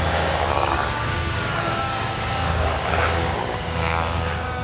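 Radio-controlled model helicopter in flight: a steady low rotor hum that swells and eases a few times, with a faint wavering whine above it.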